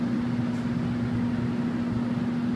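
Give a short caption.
Steady hum over a broad hiss of air, from the basement's furnace and air-conditioning equipment running.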